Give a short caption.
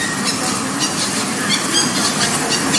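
High-pitched animal squeaks.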